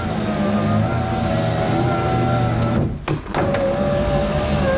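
Power window motor of a 2004 Honda Element, with a newly installed regulator, running the passenger glass down in a test run. About three seconds in it stops with a couple of sharp clicks, then starts again and runs the glass back up with a steady hum.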